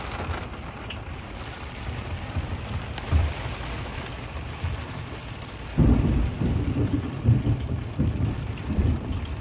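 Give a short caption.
Heavy rain pouring steadily and growing heavier.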